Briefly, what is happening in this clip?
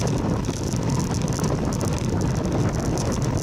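A bicycle riding along an asphalt road: steady wind noise on the microphone over tyre rumble, with the light mechanical ticking and rattling of the bike.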